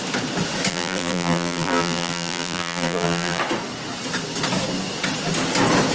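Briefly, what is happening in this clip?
Plockmatic booklet maker running over a steady motor hum, with repeated clunks and clacks as it staples, folds, square-folds and trims sets of sheets into booklets.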